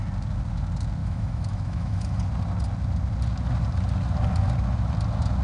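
Car running along the street, heard from inside the cabin: a steady low engine and road rumble.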